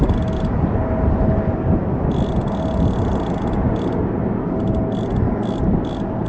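Strong wind buffeting the microphone with a heavy, uneven rumble. Over it, short bursts of fine high-pitched clicking or buzzing come and go, more often in the second half.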